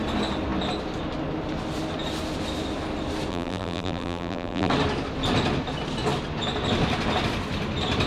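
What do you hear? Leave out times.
Jelcz 120M/3 city bus under way, heard from inside near the front: its WSK Mielec 11/300/1 diesel engine running, with body and window rattles.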